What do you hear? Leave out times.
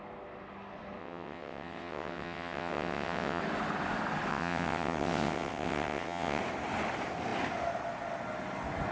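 A train passing through a station.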